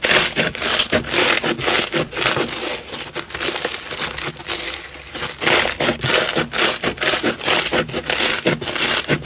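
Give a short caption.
Hands squeezing, poking and kneading slime packed with foam beads, making dense crackling and squishy popping.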